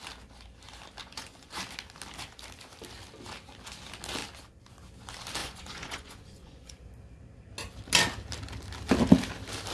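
Scissors snipping through a plastic courier mailer bag, the plastic crinkling irregularly as it is cut and handled. Near the end comes louder crinkling and a thud as the bagged package is lifted.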